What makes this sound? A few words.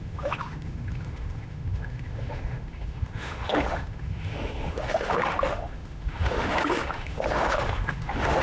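wading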